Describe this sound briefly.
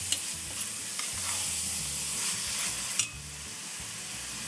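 Minced meat frying in a stainless steel pot while a metal spoon stirs it, with a steady sizzle and scattered clicks of the spoon against the pot.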